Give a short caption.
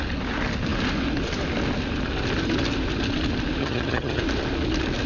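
Mountain bike riding fast down a dry dirt singletrack, with a steady rush of wind on the microphone and the tyres rumbling over the dirt.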